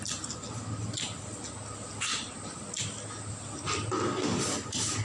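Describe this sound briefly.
Close-miked eating sounds of a person eating rice and grilled fish by hand: wet chewing, lip smacks and squishy clicks of food in the mouth and between the fingers.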